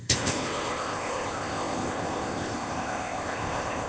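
Handheld gas torch being lit: a sharp igniter click about a third of a second in and a second click just after, then its flame hissing steadily.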